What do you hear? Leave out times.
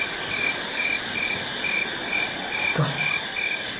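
Night-time crickets chirping.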